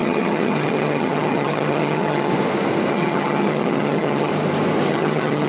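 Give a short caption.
Kintetsu 1031 series electric train running at speed, with a steady rumble of wheels on rail.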